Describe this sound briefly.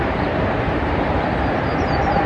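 Steady rushing outdoor background noise, with a few faint high bird chirps.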